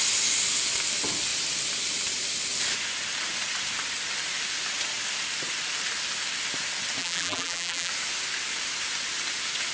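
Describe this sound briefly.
Skewered shrimp sizzling on a greased, preheated griddle pan.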